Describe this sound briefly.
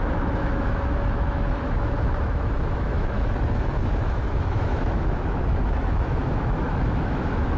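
Steady, loud rush of wind over an action camera's microphone and tyres rolling on a dirt trail during a mountain-bike descent.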